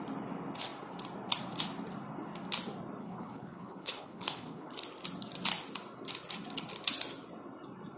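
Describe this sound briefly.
Plastic Pyraminx puzzle being turned by hand.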